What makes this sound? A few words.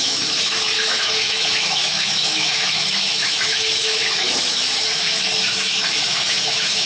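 frying oil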